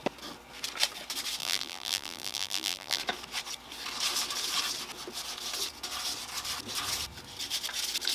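Sandpaper rubbed by hand over a 3D-printed PLA plastic orb shell, a continuous run of quick, scratchy back-and-forth strokes.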